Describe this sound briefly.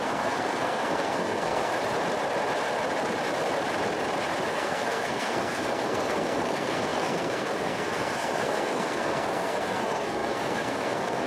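Passenger train running steadily along the track, heard from an open carriage window: an even rush of wheels on rails with a faint steady high tone over it.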